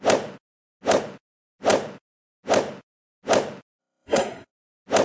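Seven short, sharp pops at an even pace of a little over one a second, one for each bottle appearing on the table, with dead silence between them.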